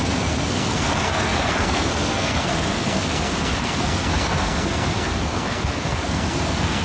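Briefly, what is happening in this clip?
Steady, loud rush of driving rain and strong wind ahead of an EF3 tornado.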